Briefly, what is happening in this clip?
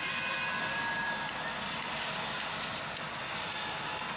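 Railroad crossing bell ringing in a steady, repeating strike while the flashers run, over the high, held squeal of train wheels and a low rumble as the train moves away from the crossing.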